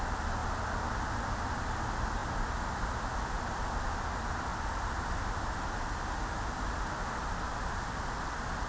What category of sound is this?
Soundscapes > Nature